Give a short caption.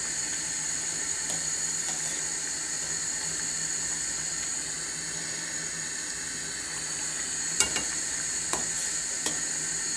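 Sugar syrup boiling steadily in a steel pot, a continuous bubbling hiss. Several sharp clinks of a steel spoon against the pot and a glass bowl as the soft paneer balls are lifted out.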